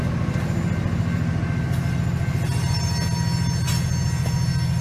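Covered hopper cars of a freight train rolling past: a steady low rumble of steel wheels on rail. From about two and a half seconds in, thin high wheel squeal joins it, with a few sharp clicks.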